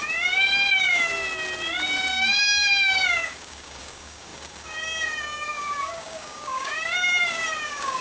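Two tomcats yowling at each other in a territorial standoff, typical of the March mating season. There are three long, wavering wails, the first the longest and loudest. A lower, falling moan sounds under the first wail.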